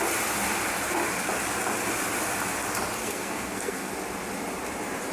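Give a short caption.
Sliced onions sizzling steadily in hot oil in a steel kadhai, stirred with a wooden spatula that gives a few light scrapes and taps against the pan.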